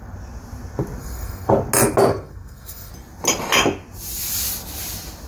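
Glass and ceramic pieces knocking and clinking on a tabletop as they are set down and picked up: a few sharp knocks, loudest about two seconds in and again past three seconds, then a short soft rustle.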